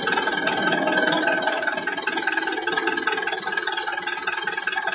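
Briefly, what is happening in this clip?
Level-crossing warning bell of AŽD 97 crossing signals ringing steadily while the red lights flash. Under it.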